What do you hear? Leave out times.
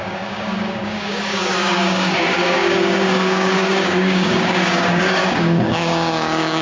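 Rally cars at full throttle on a tarmac stage: the engine note climbs and drops again and again as the drivers run up through the gears and lift for corners.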